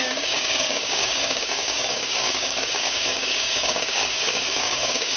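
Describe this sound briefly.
Electric hand mixer running steadily, its beaters whipping egg whites in a stainless steel bowl toward stiff peaks.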